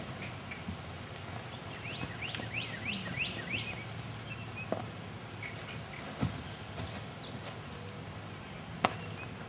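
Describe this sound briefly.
Songbirds singing several quick, descending trilled phrases over a high, regular chirping.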